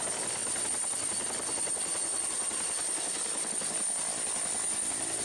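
Turbine helicopter with a two-bladed main rotor lifting off: a high, steady turbine whine over the rapid beat of the rotor blades.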